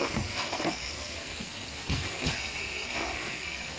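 A few soft knocks and taps, the loudest about two seconds in, over a faint steady high hiss.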